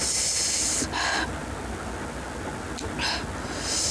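A person breathing close to the microphone: a long hissing breath in the first second, a shorter one just after, a small click about three seconds in, then two more short breaths.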